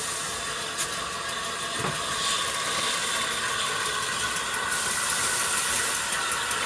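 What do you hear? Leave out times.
LNER A3 Pacific steam locomotive Flying Scotsman moving slowly past at shunting speed.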